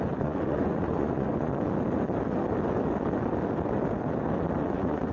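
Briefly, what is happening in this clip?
Steady wind rush over the microphone of a Suzuki GSX-R750 sportbike riding at highway speed, with the motorcycle's engine and tyre noise blended underneath.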